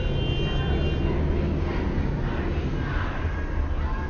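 Outdoor city street background: a steady low rumble of traffic with faint, distant voices.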